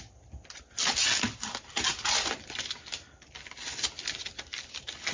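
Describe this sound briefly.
Masking tape being peeled off a pickleball paddle's face and new edge guard, a series of short ripping pulls with pauses between.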